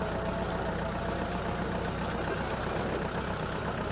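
Vehicle engine running steadily at a constant pace, heard close up from on board while driving slowly.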